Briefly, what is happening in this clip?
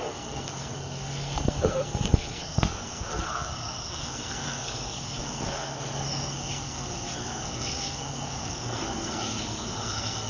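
Crickets chirping at night.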